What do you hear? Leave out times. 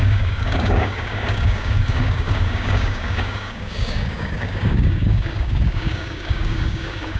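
Wind buffeting the camera's microphone over the low rumble of mountain-bike tyres on a loose gravel road during a fast downhill run.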